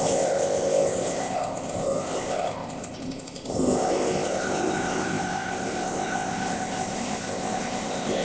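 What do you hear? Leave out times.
Petrol handheld leaf blower running at high throttle, a steady engine whine over the rush of air.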